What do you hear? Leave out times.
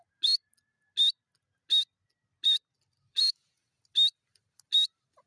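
Grey francolin calling.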